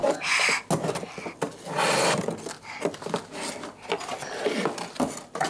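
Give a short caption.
Small handling noises in a small room: rustles and breathy hisses with a few sharp light taps, as toddlers push sorghum-pith sticks into holes in a homemade toy.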